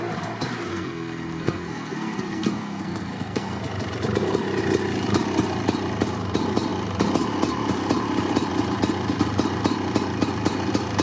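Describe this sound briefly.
1990 Kawasaki KX500's 500cc single-cylinder two-stroke engine with an FMF Gnarly expansion chamber, revving up and down hard.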